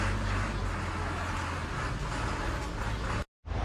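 Engine of a minibus running close by at the kerb, a steady low rumble with street traffic around it. It drops out for an instant near the end.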